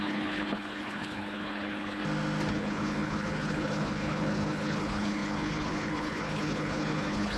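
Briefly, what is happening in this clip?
Wood-Mizer LT70 sawmill's Yanmar diesel engine running steadily while the mill's hydraulics clamp and turn the log.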